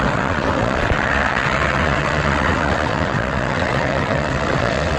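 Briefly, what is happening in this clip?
Steady multi-lane expressway traffic: the tyre and engine noise of many passing cars and trucks.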